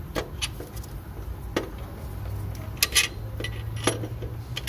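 Scattered sharp metallic clicks and clinks of the alternator's steel mounting bolts being handled and started by hand into the bracket, a few strokes close together about three seconds in.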